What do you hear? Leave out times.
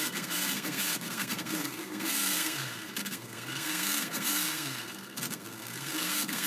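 3D printer's stepper motors whining in tones that rise and fall again and again as the print head moves back and forth laying infill. Underneath is the steady hiss of the hotend's cooling fan.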